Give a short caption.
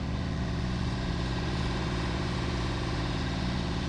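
Bobcat S70 skid-steer loader's small three-cylinder diesel engine running steadily while the loader drives and lifts its bucket.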